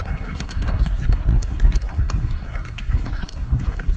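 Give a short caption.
Wind buffeting the microphone in gusts, with water lapping and splashing against a kayak hull.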